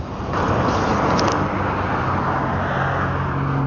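Road vehicle close by: a rushing swell as it goes past about half a second in, then an engine humming steadily from about halfway through.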